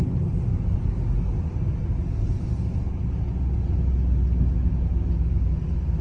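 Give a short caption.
Dodge Charger R/T's 5.7 L Hemi V8 heard from inside the cabin while driving slowly.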